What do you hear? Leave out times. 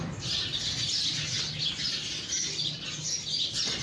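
Small birds chirping over and over, many quick short calls throughout.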